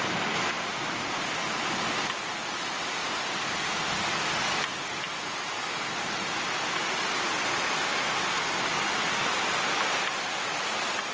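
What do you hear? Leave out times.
Heavy rain pouring down in a thunderstorm: a steady, loud hiss of the downpour.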